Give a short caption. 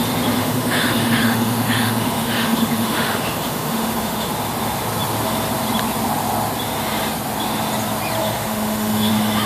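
Frogs croaking.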